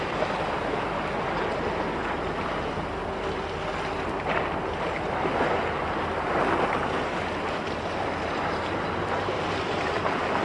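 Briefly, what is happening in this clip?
Steady noise of wind and water with a faint low hum underneath, as a large bulk carrier passes close offshore.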